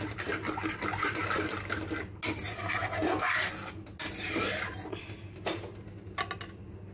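A spatula scraping and stirring a thick yogurt-and-cream masala around a metal kadhai, a rough irregular rasping with a few sharp knocks against the pan.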